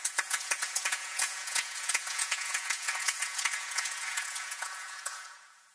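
Audience applauding: many hands clapping in a small hall, the claps dense at first, then thinning and fading out about five seconds in.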